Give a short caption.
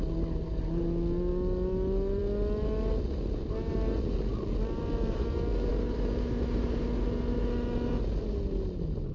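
Mazda MX-5 Miata's four-cylinder engine revving up and down through an autocross run. Its pitch climbs under acceleration and drops each time the driver lifts.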